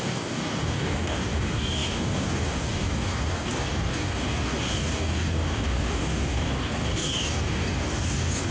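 Outdoor ambience: a steady low wind rumble on the microphone, with a bird giving a short down-slurred call every two to three seconds.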